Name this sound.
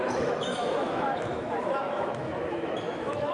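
basketball game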